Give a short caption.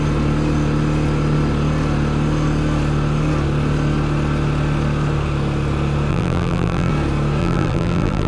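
CFMoto 450L ATV engine running steadily while riding.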